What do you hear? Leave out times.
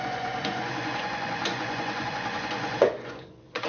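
Juki TL-2010Q straight-stitch sewing machine stitching fabric at a steady speed, its sound damped by a vibration-reducing mat.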